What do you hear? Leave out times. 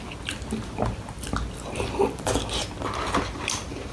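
A man biting and chewing fried chicken popcorn and fries, with irregular crunches and wet chewing sounds.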